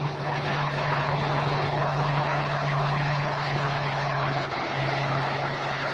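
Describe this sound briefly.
Antique farm tractor engine running hard under load while pulling the weight sled: a steady, even drone with no change in pitch.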